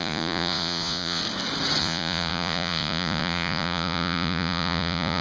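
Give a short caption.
A field of street stock race cars running laps of an oval, their engines a continuous loud drone that rises and falls in pitch again and again as cars go past.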